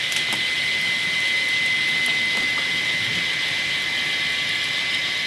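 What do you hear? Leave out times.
Model trains running on the layout: a steady whir of small locomotive motors and metal wheels rolling on track, with a thin high whine and a few light clicks.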